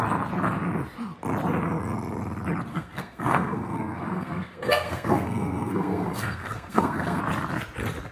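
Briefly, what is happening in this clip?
Cavalier King Charles spaniel growling in play, on and off, while biting and tussling with an oven mitt on its owner's hand.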